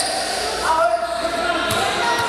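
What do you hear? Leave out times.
A live basketball game in a large gym: the ball bouncing on the court as players dribble, with players and spectators shouting throughout.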